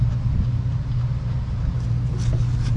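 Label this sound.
metal parts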